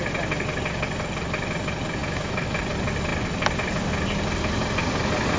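A vehicle engine idling steadily, with a couple of faint clicks.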